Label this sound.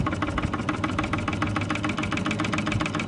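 steam engine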